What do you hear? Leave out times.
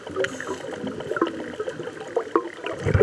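Scuba regulator exhaust bubbling underwater.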